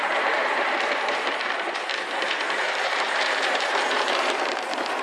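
O scale model tram running along the track close by: a steady rolling and motor noise of its wheels on the rails, with many quick clicks as the wheels pass over rail joints and points. The sound cuts off suddenly near the end.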